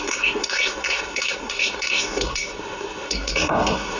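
A utensil scraping and tapping tomato sauce out of a small container into a glass blender jar: a quick run of light clicks and clinks, with one louder clunk near the end.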